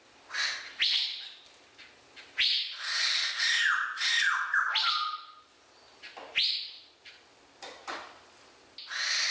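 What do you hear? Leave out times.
White-crested laughingthrush calling.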